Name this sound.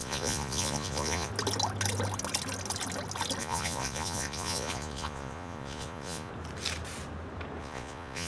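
pouring liquid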